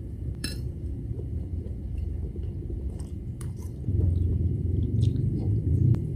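A person chewing a mouthful of cellophane noodles, with a few light clicks. A low rumble grows louder about four seconds in.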